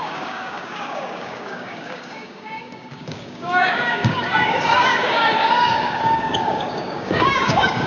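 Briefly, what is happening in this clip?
Volleyball rally on an indoor hardwood court.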